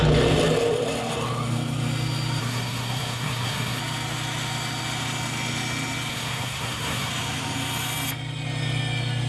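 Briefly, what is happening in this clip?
Band saw with a half-inch blade ripping a wooden board fed along a fence.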